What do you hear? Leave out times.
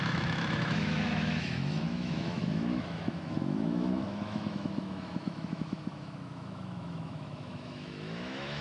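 Snowmobile engines running and revving as the sleds ride past, their pitch climbing and falling again and again.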